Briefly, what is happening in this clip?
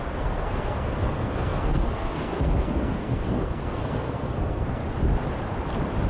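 Rushing river water of class I–II rapids heard from a kayak on the water, with wind buffeting the microphone and occasional low thumps.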